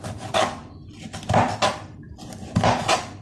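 Knife chopping bitter gourd into small pieces on a cutting board: separate sharp knocks of the blade on the board, often in pairs, roughly one every second.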